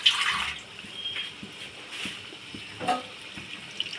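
Water poured into a steel kadai of fish curry, a splashing pour with a short louder rush in the first second. A spoon clinks once against the metal pan about three seconds in.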